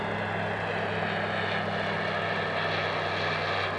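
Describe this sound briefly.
Small steam launch running, its engine growing louder as it comes close.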